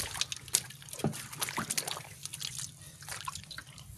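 Small irregular splashes, drips and light clicks of shallow muddy water as feet wade through it and a hand scoops up snails.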